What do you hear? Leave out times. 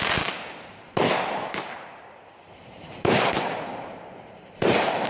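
Aerial fireworks going off.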